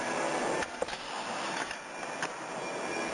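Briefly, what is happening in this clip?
Skateboard wheels rolling on a hard floor, with several sharp clacks as the board is popped and lands.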